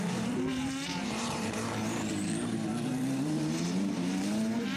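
Several superbuggy racing engines running hard at once, their pitches overlapping and repeatedly rising and falling as the buggies accelerate and shift round the dirt track.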